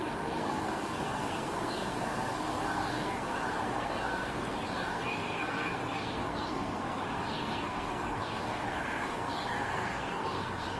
Holon, Israel - From the Window at Jessy Cohen Holon
Just another day at Jessy Cohen, Holon, Israel